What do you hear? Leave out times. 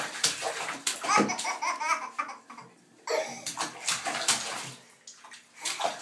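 Baby splashing bathwater with the hands in a bathtub, in repeated bursts with short pauses between.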